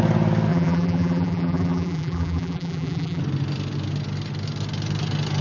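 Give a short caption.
Engines of armoured fighting vehicles running as they drive past close by.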